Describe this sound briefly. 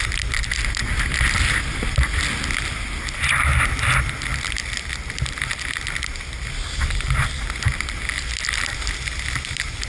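Snowboard sliding over packed snow, its edges scraping and hissing in uneven surges as it carves, with wind rumbling on the camera's microphone.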